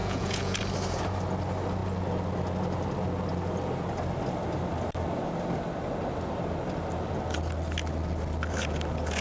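Mazdaspeed3's turbocharged 2.3-litre four-cylinder heard from inside the cabin through a Corksport cat-back exhaust and catted downpipe, cruising at about 60 mph near 3,000 rpm: a steady low exhaust hum over road noise, which the owner calls drone-free. The hum fades about halfway through and returns stronger a couple of seconds later.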